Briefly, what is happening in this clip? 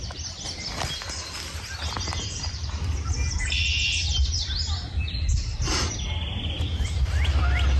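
Birds chirping and singing over and over, over a heavy low rumble of wind on the microphone.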